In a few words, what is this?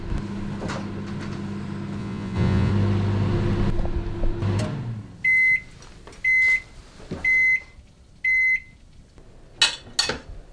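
microwave oven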